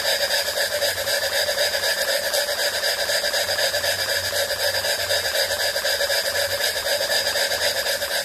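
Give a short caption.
Modified Jensen 20G model steam engine running steadily under steam, its moving parts giving a fast, even ticking and rattle that holds the same speed throughout.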